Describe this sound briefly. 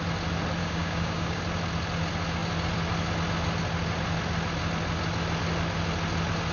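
John Deere tractor engine running steadily under load with a constant low hum, while its rear butterfly mowers are folded up hydraulically.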